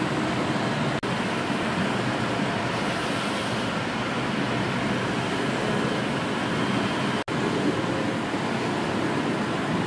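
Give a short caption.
Stationary steam engines running, a beam engine among them: a steady, even mechanical running noise with no clear beat, with brief louder hissy moments.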